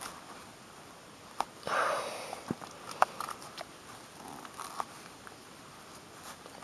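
Rubber-gloved fingers tearing and pulling the thick rind off a pummelo, with a short rustling tear about two seconds in and scattered sharp clicks.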